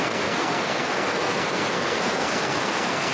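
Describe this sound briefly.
River whitewater rapids rushing loudly around a boat running through them.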